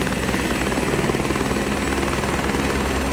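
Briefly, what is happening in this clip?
Airbus AS350 Écureuil helicopter running on the ground before lift-off: turboshaft engine and turning rotors.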